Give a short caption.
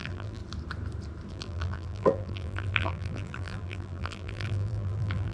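Toy poodle puppy chewing and crunching dry kibble from a glass bowl: irregular crisp crunches and clicks throughout.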